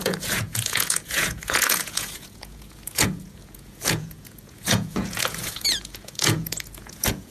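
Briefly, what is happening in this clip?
Hands squeezing, stretching and poking a large lump of glossy slime, which gives wet, irregular clicks and pops as air pockets in it burst, with a few short pauses between handfuls.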